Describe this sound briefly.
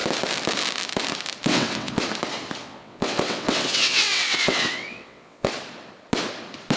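Fireworks going off: a rapid run of sharp bangs and crackling, with several whistles that fall in pitch.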